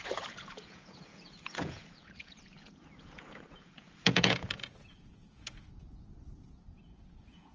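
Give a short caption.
A hooked bream splashing and thrashing at the water's surface as it is reeled to the side of a small fishing boat and lifted aboard. It comes as a run of short sudden splashes and knocks.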